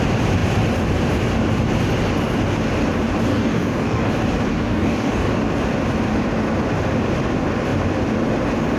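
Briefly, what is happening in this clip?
Subway train in motion heard from inside the car: steady noise of wheels on track and running gear, holding at an even level.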